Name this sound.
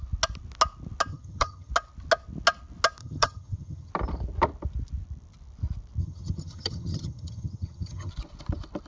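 hammer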